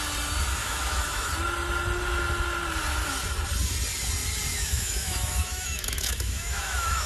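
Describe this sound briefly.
Electric motors and gearboxes of a Huina 1593 RC excavator whining as the boom, arm and bucket dig and swing. The pitch rises and falls, and the whine stops and starts again as each movement begins and ends.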